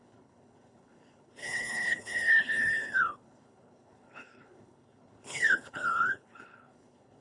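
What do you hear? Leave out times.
A person whistling a string of about seven notes with pauses between.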